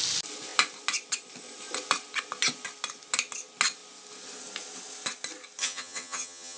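Metal spatula scraping and clicking against a non-stick kadai as sliced onions and green chillies are stirred, in quick irregular strokes with a short lull around the middle. A light sizzle of the onions frying in oil runs underneath.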